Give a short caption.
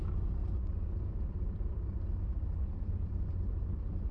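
Fishing boat's engine running steadily, a low even drone.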